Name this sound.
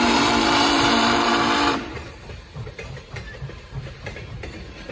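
steam whistle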